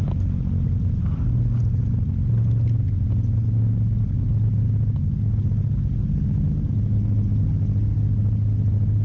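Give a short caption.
Steady low drone of an engine idling nearby, a deep even hum that barely changes pitch.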